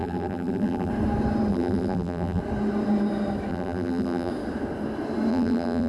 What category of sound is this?
Sound effects > Vehicles